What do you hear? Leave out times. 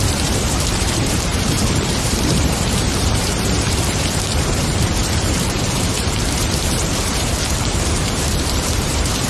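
Steady rain falling.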